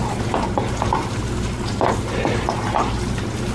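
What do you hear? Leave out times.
Biscuit dough being stirred and mixed by hand in a ceramic bowl.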